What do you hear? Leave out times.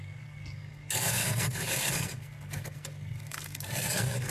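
Thick freezer frost being scraped off the walls of a freezer compartment with a flat scraper, in runs of quick rasping strokes broken by short pauses, over a steady low hum.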